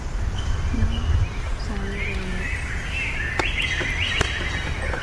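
Outdoor forest ambience: birds chirping over a steady low rumble, with a few sharp clicks in the second half.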